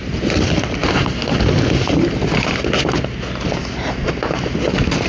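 Plastic packaging rustling and crinkling as items are rummaged through by hand, with many small irregular clicks and taps.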